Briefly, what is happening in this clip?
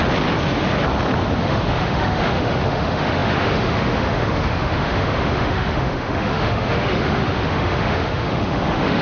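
Suzuki DR650 RSE's single-cylinder four-stroke engine running as the motorcycle rides along, heavily mixed with wind buffeting on the camera microphone.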